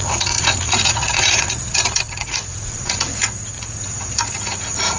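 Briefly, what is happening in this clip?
Rusty roller chain rattling and clinking as it is handled.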